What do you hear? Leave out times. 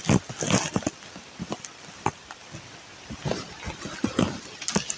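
Scattered light clicks and taps of hands handling a spinning rod and reel.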